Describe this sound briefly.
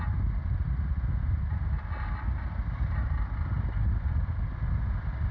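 Log splitter's engine running steadily throughout, with a few short knocks of wood being split and handled.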